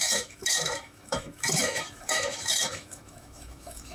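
Wire whisk scraping and stirring around a stainless steel pot of partly melted sugar, in about five strokes roughly two a second, stopping about three seconds in. The sugar is melting into a dry caramel and the lumps are being worked into the melted part.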